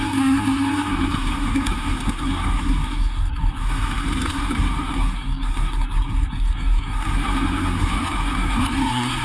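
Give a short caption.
Enduro dirt bike engine running close to the microphone, revving up and dropping back again and again, with stretches of rapid throttle pulsing.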